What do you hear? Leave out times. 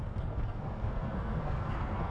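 Steady city street noise of traffic and road rumble, heavy in the low end.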